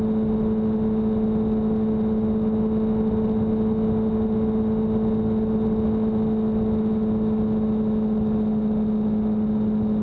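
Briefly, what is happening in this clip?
Vehicle engine and road noise while cruising at about 74 mph on a motorway.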